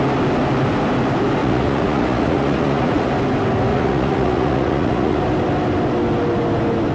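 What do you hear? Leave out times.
Engine and road noise of a Jeep cruising on a paved highway, heard from inside the cab: a loud, steady drone with an engine tone that drifts slowly up and down in pitch.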